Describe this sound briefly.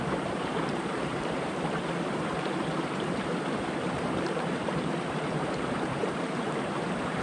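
A shallow rocky stream running over and between boulders: a faint, steady wash of flowing water.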